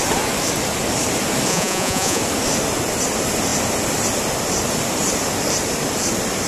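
Forest insects buzzing: a steady, thin, high-pitched drone that pulses faintly at a loose regular rate over a quiet hiss.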